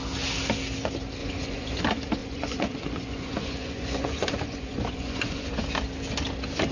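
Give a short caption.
Scattered metallic clinks and knocks of a ratchet wrench working on the engine's belt tensioner bolt.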